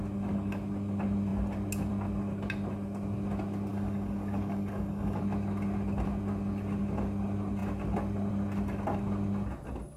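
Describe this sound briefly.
Midea front-loading washing machine tumbling its wet load in the wash: the motor hums steadily while clothes and water churn in the turning drum, with scattered clicks.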